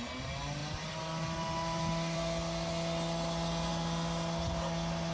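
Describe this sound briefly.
Electric radio-controlled glider's motor and propeller whining overhead at a steady pitch.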